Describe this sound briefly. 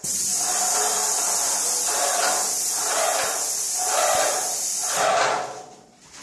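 Graco airless paint sprayer gun spraying paint onto a wall.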